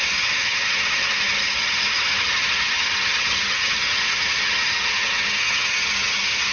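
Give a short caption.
Handheld angle grinder cutting through the steel axle tube of a Ford 8.8 rear axle.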